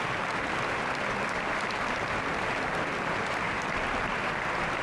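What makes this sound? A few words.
applause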